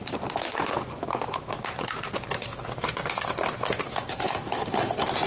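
Clear plastic blister packaging crinkling and clicking as it is handled and pressed back into place, a quick irregular run of small clicks and crackles.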